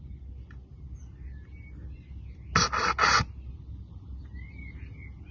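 Small birds chirping faintly in the background over a low outdoor rumble. About two and a half seconds in, two quick, loud breathy bursts close to the microphone: a person's short exhalations.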